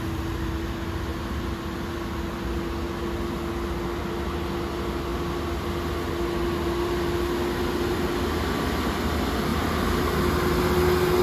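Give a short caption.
Heavy diesel truck engine working uphill at low speed as a MAN tractor unit hauls a crane on a low-loader trailer, with a steady droning tone over the engine and passing traffic.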